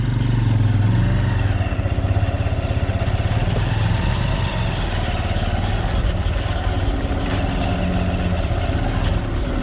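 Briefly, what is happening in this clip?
Off-road 4x4 vehicle's engine running under load, its revs rising and falling.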